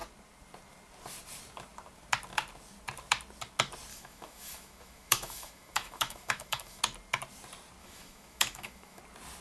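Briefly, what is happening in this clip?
Computer keyboard typing: scattered single keystrokes and short runs of quick key clicks, with pauses between them.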